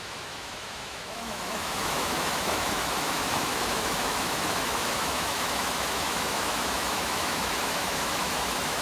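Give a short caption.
Steady rushing of a small waterfall pouring into a rocky pool.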